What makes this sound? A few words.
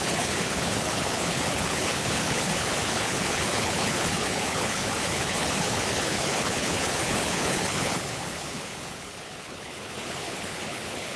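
waterfall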